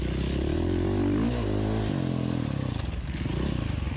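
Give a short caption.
Enduro motorcycle engine ridden hard off-road, its pitch climbing and dropping back over and over as the throttle is opened and closed, with some rattling of the bike over rough ground.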